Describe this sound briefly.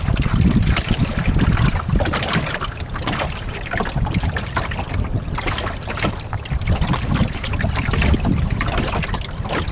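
Wind noise on the microphone, swelling and fading in gusts, over water washing and trickling along the hull of a small wooden sailboat under way.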